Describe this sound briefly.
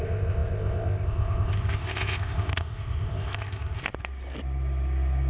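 Skid steer engine running steadily, with a steady whine over its low rumble, heard from inside the open cage cab. Late on, a few sharp knocks and scrapes of a hand handling the camera cut through, and the engine's rumble is briefly muffled.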